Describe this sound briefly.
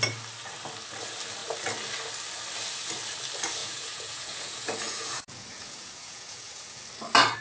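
Sliced onions and potato pieces frying in oil in a non-stick kadai, a steady sizzling hiss, with a metal spatula scraping and knocking against the pan as they are stirred.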